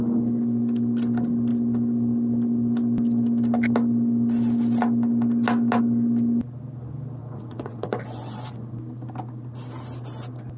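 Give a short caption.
Light clicks and taps of small tools and phone parts being handled during iPhone repair work, over a low steady hum.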